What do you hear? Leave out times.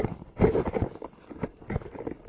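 A bundle of dry firewood sticks being handled: irregular crunching, cracking and knocking of branches against each other.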